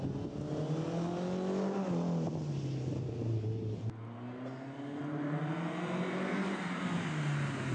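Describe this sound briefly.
Renault Clio Sport rally car's engine revving hard under acceleration.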